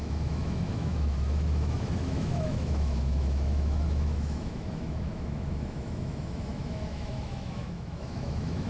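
A city bus's Caterpillar C13 ACERT diesel engine, heard from the rear seats over the engine bay, running under load with a deep drone. It eases off about four and a half seconds in and builds again near the end.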